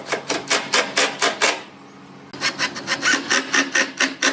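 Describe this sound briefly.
Hitachi cordless impact driver driving screws into pine planks.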